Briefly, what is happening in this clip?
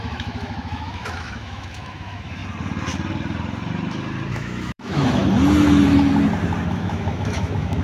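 Passing road traffic.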